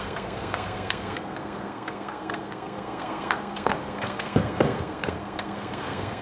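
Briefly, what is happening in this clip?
Assembly-line workshop noise from amplifier manufacturing: a steady machine hum under many scattered clicks and light knocks of tools and parts.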